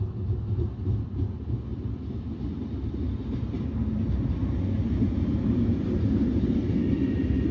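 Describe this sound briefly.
Freight train hauled by an E494 electric locomotive passing through at speed, its empty intermodal flat wagons rumbling and rattling along the rails.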